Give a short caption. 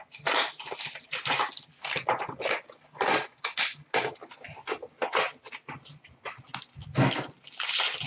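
Trading-card packs and their cardboard box being handled and opened by hand: foil wrappers crinkling and tearing, with light taps and knocks.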